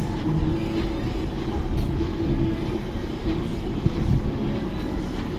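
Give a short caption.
Wind rumbling and buffeting on the microphone, steady throughout.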